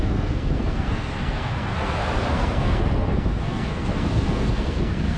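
Wind buffeting the microphone over the rush of water along the hull of a Mini 6.50 racing sailboat moving fast through the waves, with the water rushing louder for a moment about two seconds in.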